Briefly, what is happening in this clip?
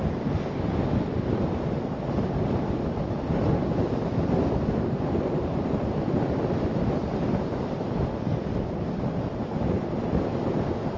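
Steady noise of a car on the move: tyre rumble on the road and wind rushing past, with no distinct events.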